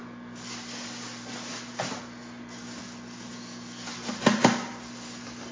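A few light knocks and clacks, the loudest a quick double knock about two-thirds of the way through, over a steady low hum.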